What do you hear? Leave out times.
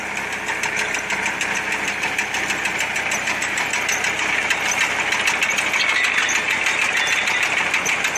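Tractor engine running under load while a tractor-drawn potato digger lifts potatoes, its shaking grates and rotating rake rattling rapidly and steadily.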